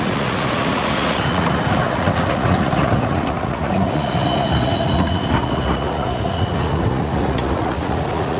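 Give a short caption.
City street noise with trams running on street track and road traffic passing.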